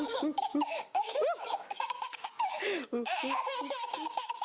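Babies laughing: a continuous run of high, rising-and-falling laughs.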